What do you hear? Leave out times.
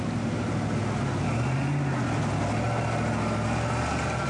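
Engines of lifted mud trucks running and revving as the trucks drive through floodwater and mud.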